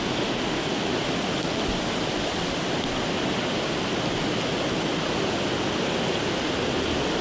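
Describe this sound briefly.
Swollen river rushing over a low cascade and rapids: a steady, even wash of moving water.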